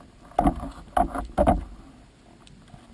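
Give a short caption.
Underwater handling noise: irregular clicks and knocks from the speargun and its mounted camera housing touching rock.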